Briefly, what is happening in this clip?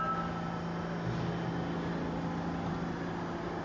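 New York City subway train squealing with high, steady tones as it slows to a stop at the platform.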